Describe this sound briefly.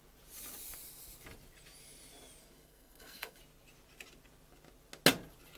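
A plug-in serializer module being handled on a circuit card, pulled from and pressed onto its pin sockets: light rubbing and small ticks.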